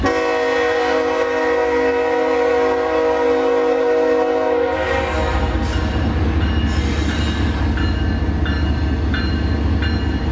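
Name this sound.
train horn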